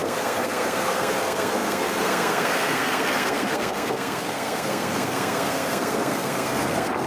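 Water churning in the wake and waves breaking alongside the hull of the FPB 78 motor yacht as it surfs downwind at speed, with wind on the microphone. Slightly louder about two seconds in.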